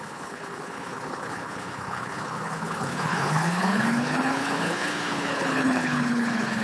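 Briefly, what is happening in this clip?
The engine and hydraulic drive of a piling rig's power unit run under load.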